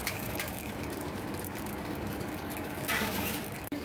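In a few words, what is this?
machine hum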